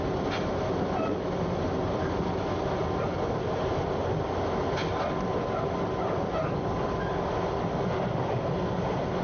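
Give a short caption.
Tobu 8000 series electric train running at steady speed. The traction motors and gears give a steady hum under the running noise, and the wheels click over rail joints from time to time.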